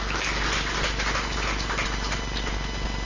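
Audience applauding, the scattered claps thinning out and dying away about two seconds in, leaving a steady background hum.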